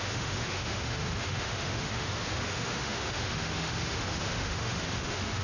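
Steady rain falling, an even, dense hiss of drops with a low rumble underneath.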